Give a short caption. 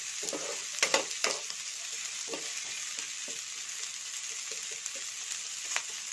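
Sliced carrots, red bell pepper and onion sizzling in oil in a nonstick frying pan, stirred with a wooden spatula that scrapes and knocks against the pan at irregular moments.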